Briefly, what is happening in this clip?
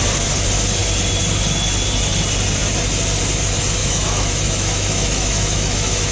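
An engine idling steadily: a constant low drone that does not rise or fall.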